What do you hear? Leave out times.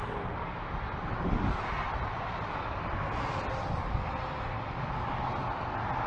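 Steady freeway traffic on a multi-lane interstate: tyre and engine noise of cars and trucks passing below, swelling and fading as vehicles go by.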